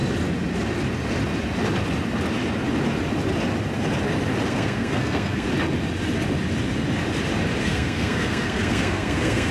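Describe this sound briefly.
Freight cars of a rail work train rolling slowly past, with steel wheels clicking over rail joints under a steady rumble.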